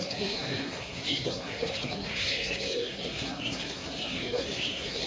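Many caged birds calling at once: a dense mix of high chirps and whistles, with low cooing notes repeating underneath.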